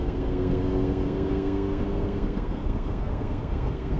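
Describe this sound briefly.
Triumph Tiger Explorer 1200's three-cylinder engine running under way, with steady wind rush over the microphone; the engine pitch rises and falls with throttle and gear changes.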